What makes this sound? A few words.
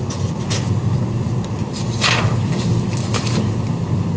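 pen writing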